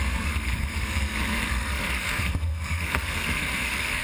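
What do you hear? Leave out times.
Racing outboard engine of a stock hydroplane running hard, heard onboard under heavy wind and spray noise.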